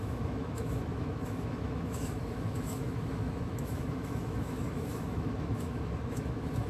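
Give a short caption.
A metal spoon stirring granulated sugar in hot oil in a metal pot, giving short scrapes and clinks against the pot over a steady low rumble.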